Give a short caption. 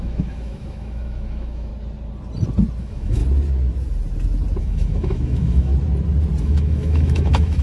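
Car cabin noise while driving.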